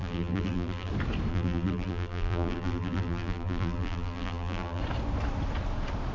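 Running footsteps of several runners on pavement, striking about three times a second, under a steady low rumble of wind on the microphone of a camera carried by a runner.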